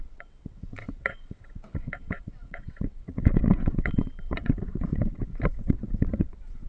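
Bumps, knocks and rustling of a carried action camera, with a loud low rumble from about three seconds in.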